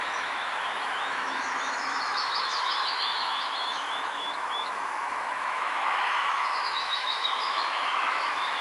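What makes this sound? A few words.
songbird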